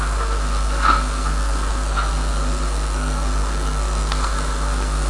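Steady electrical hum and hiss of the recording chain, with a few faint, scattered ticks.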